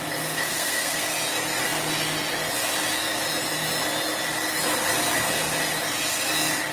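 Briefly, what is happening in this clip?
Meat bowl cutter running steadily, a hum with a high whine, as it chops meat for meatball dough.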